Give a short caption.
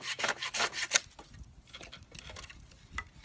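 Hand saw cutting through a dry dead branch.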